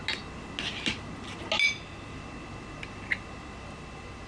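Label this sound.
plastic wrapper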